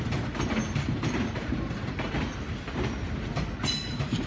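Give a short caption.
Passenger coaches of an express train rolling past close by.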